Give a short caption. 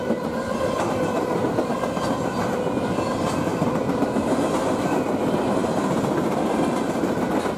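A train's railroad cars rolling steadily past on the tracks, with a continuous rumble and clatter of wheels on the rails.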